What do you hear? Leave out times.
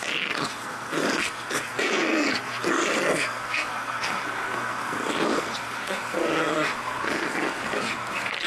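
Miniature pinscher puppy growling in repeated short bouts while playing with a toy, mixed with sharp clicks and taps.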